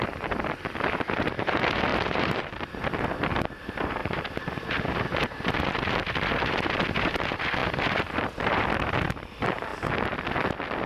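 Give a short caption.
Wind buffeting the camera microphone, uneven with short dips, over a large adventure motorcycle's engine running as it rides a dirt trail.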